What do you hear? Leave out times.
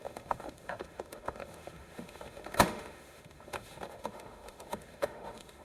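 Plastic trim tool prying at a Cadillac SRX's interior trim piece, with scattered small plastic clicks and scrapes as its retaining clips are worked loose.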